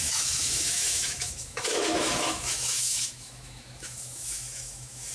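Fine alum powder pouring from a cup into a small plastic bottle, a soft hissing trickle for about three seconds, then a second, quieter pour near the end.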